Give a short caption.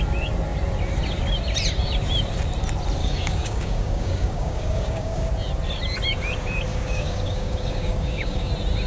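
Small birds chirping in scattered short calls, in two loose bouts, over a steady low outdoor rumble with a faint hum beneath.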